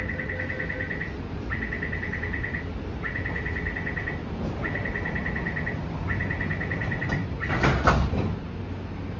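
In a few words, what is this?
train doors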